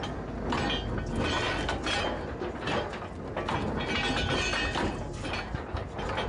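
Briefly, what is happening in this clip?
Truck-mounted borewell drilling rig running while it drills: a steady mechanical din with frequent irregular metallic clanks and knocks.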